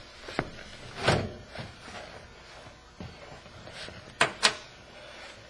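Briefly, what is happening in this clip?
Handling noise from cleaning out a racing fuel cell.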